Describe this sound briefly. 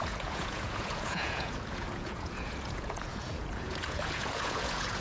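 Steady rushing noise of turbulent river water below a dam spillway.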